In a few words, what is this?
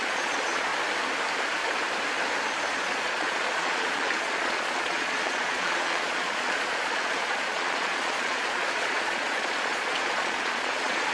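river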